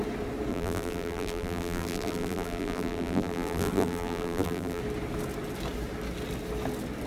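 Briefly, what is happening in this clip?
Steady machinery drone from moored purse-seine fishing boats: a hum over a low rumble, with scattered light clicks and taps.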